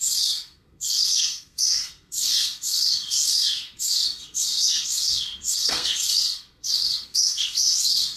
Giassico GO, Italia - Casa Riz
FVG, Italia, 5 April 2013, 18:57